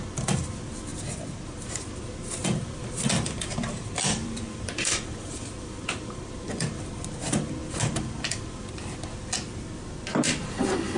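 Irregular light clicks and taps of a Phillips screwdriver turning small screws out of a weather station's plastic battery-holder cover, with the plastic parts being handled. A sharper click comes about four seconds in, and two more come near the end.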